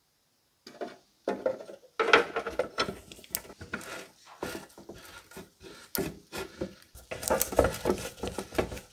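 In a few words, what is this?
scrubbing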